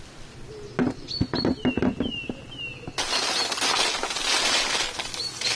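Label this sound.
shallots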